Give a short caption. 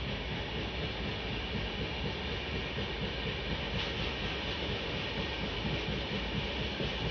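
Indian Railways express passenger coach running on the line, heard from its open door.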